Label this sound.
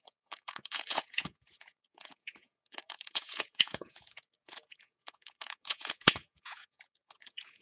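card pack wrapper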